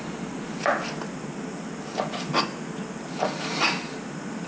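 Knife chopping raw fish fillets into small cubes on a plastic cutting board: about five faint, unevenly spaced knocks of the blade striking the board.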